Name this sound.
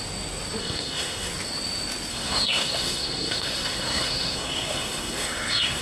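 bird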